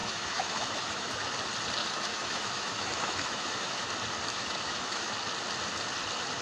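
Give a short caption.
Steady rushing water noise, with a few small splashes and sharp clicks as a nylon gill net and a caught fish are handled in the water.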